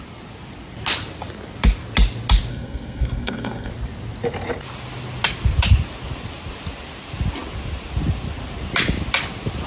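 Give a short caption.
Walnuts being cracked with a stone on a wooden stump.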